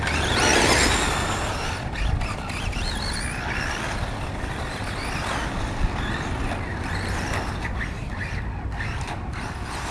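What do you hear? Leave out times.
Team Associated B4 electric RC buggy driving across the grass.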